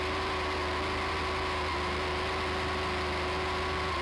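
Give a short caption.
A mini-class pulling tractor's racing engine runs loud and steady at high revs through a pull.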